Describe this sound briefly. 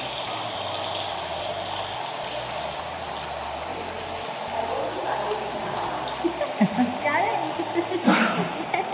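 Indoor ornamental fountain, its water falling and splashing in a steady rush.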